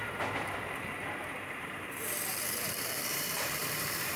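Wood lathe running with a wooden spindle spinning, a knock just after the start; about two seconds in a turning chisel is set against the spinning wood and a steady cutting hiss joins the running lathe.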